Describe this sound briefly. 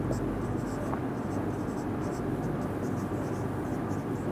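A marker pen writing on a whiteboard: a run of short, scratchy strokes as a word is written out, over a steady low background hum.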